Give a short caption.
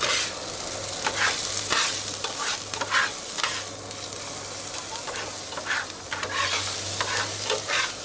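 Chopped onion, garlic and green chillies sizzling in oil on a hot flat steel griddle (tawa), with a metal spatula scraping and stirring them across the surface in short strokes.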